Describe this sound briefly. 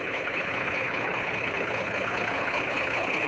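BharatBenz 4228 truck's diesel engine idling steadily, growing gradually louder.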